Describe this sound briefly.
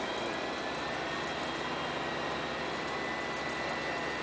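1999 Orion V CNG bus, with a Detroit Diesel Series 50G natural-gas engine and Allison B400R automatic transmission, under way. A pitched whine rises, settles and holds steady for a long stretch.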